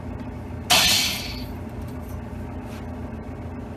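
Electric valve seat grinder spinning its stone briefly against a valve seat in a WD45 cylinder head. About a second in there is one short, loud grinding whir that dies away within about half a second. It is a light touch-up pass on a seat already in good shape, over a steady low hum.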